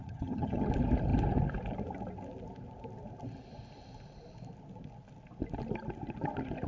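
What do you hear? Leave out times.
Scuba breathing heard through a waterproof camera housing.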